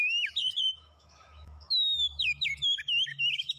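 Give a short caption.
Oriental magpie-robin (kacer) singing.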